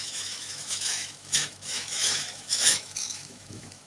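Clear plastic packaging crinkling in several short bursts as a foam squishy toy inside it is squeezed and handled, dying away near the end.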